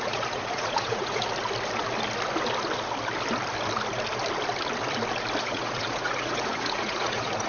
Targoszów, Poland - (878) Mountain brook
Recording of a mountain brook covered mostly with ice. The microphones were dropped onto the ice, close to the water current.
Recorded with DPA 4560 on Tascam DR-100 mk3.